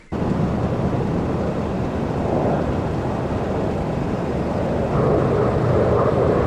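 Four-engine turboprop military transport, a C-130 Hercules, flying low overhead: a loud, steady drone of its propellers that cuts in abruptly and grows louder about five seconds in.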